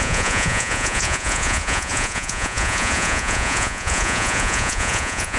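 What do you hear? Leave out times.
Heavy rain pouring onto a flooded street, a steady dense hiss full of fine drop hits on standing water.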